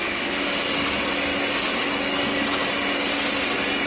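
Steady whir of a running machine with a constant hum note, even in level throughout.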